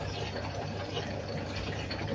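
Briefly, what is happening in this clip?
Vintage metal shaper running steadily, its ram driving the cutting tool through a half-millimetre clean-up pass across an angle-iron workpiece, over a steady low motor hum.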